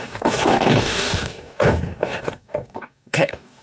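Wooden picture frames being handled: about a second of rubbing and sliding noise, then a sharp knock as a frame is set down, just under two seconds in.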